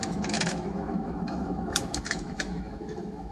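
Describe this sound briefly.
Airbus A320 cabin noise while taxiing: the engines' steady low hum.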